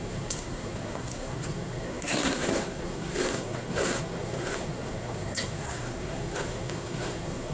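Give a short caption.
Close-up crunching and chewing of chicharon (fried pork rinds), in irregular clusters of crisp crackles with quieter chewing between.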